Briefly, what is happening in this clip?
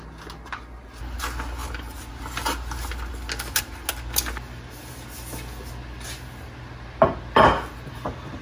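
Plastic meat packaging crackling as it is cut open with kitchen scissors in a stainless steel sink.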